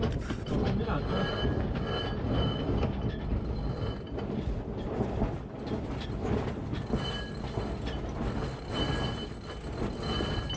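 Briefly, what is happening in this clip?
Loud rushing and buffeting of wind and water around a sailing yacht under way, with a thin steady squeal above it.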